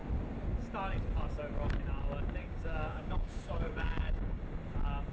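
Typhoon-force wind buffeting the microphone: a loud, continuous low rumble under a man's talking.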